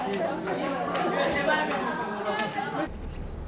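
Several people talking at once in overlapping chatter. About three seconds in the voices stop and a steady high-pitched buzz with a low hum takes over.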